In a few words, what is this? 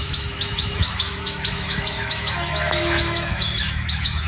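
insect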